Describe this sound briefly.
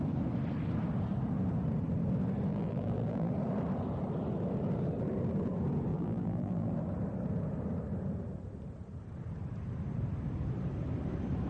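Twin Wright J65 turbojets of a Martin B-57G Canberra running as it taxis.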